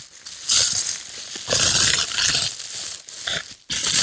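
Plastic bubble-wrap bag crinkling and rustling in three bursts as it is pulled off a camera lens.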